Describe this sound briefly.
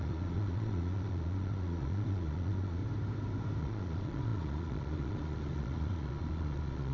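Steady drone of a turboprop airliner's engines and propellers in flight, heard inside the cabin, with a strong low hum and the landing gear lowered.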